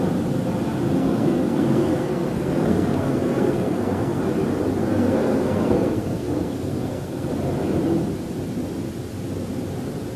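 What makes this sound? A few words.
vehicle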